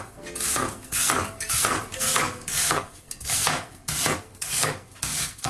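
A Chinese cleaver slicing through an onion onto a plastic cutting board, about two crunchy strokes a second, stopping about a second before the end.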